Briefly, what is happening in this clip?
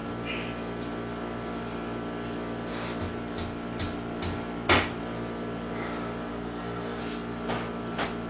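Steady hum with a few scattered light clicks and knocks from tools and bracket hardware being handled.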